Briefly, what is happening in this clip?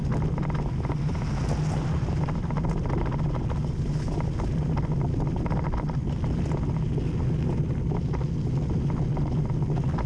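Mountain-bike descent on wet gravel: steady wind rumble on the camera microphone over the roll of knobby tyres, with frequent small clicks and rattles from stones and the bike.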